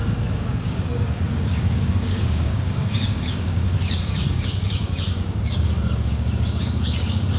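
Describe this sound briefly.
Outdoor ambience.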